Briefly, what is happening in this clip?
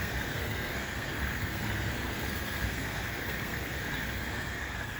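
A Tokaido Shinkansen N700-series train passing through the station at speed without stopping.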